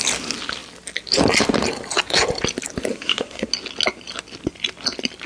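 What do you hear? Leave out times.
A person chewing cheese pizza, with a steady run of irregular mouth smacks and clicks and a few longer spells of chewing.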